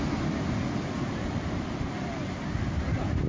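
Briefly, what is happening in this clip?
Ocean surf washing steadily onto the beach, mixed with distant voices of people in the water.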